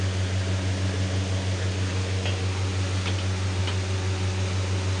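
Electric fan motor humming steadily at the charcoal grill: a low, even hum over a hiss of moving air, with a few faint ticks in the middle.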